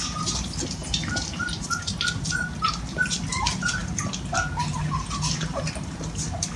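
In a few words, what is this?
puppy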